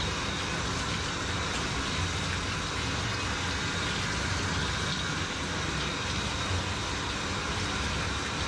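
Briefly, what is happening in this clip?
Water spraying steadily from a handheld grooming-tub sprayer, rinsing shampoo off a small dog's coat.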